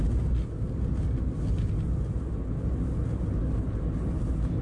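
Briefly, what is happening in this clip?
A car driving along a country road, heard from inside the cabin.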